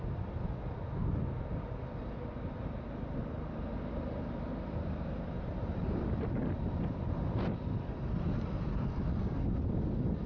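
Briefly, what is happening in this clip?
Wind buffeting the microphone, with a low rumble that grows slowly louder.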